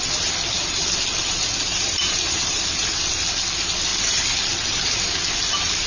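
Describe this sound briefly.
Batter-coated soya chunks deep-frying in hot oil in a kadai: a steady, crackling sizzle.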